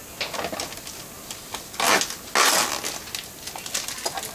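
Plastic film on a plastic tray of ground turkey being handled and pulled open: light rustles and small clicks, with two crackling rips about halfway through, the second sudden and the loudest.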